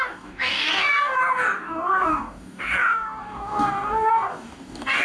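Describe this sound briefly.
A domestic cat meowing over and over in about nine long, drawn-out calls, several of them falling in pitch.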